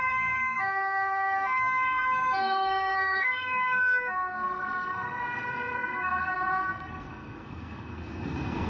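Dutch ambulance's two-tone siren alternating between a high and a low note, each held about a second. The pitch drops about four seconds in as the ambulance passes, and the siren cuts off about six and a half seconds in, leaving engine and road noise.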